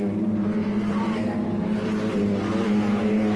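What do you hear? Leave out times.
A pack of Lightning Rod oval racing cars running at speed round the bend, several engines sounding together in one loud, steady din.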